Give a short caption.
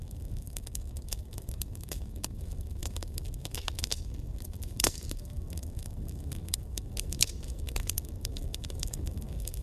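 Wood logs burning in a fireplace, crackling with frequent sharp pops over a low steady rumble of the flames.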